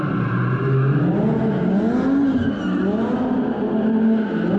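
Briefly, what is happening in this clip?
Audi R8 V10 Plus's 5.2-litre V10 engine held at high revs, the revs swinging up and down over and over, with tyres squealing as the car spins donuts.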